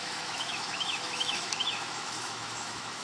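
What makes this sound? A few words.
bird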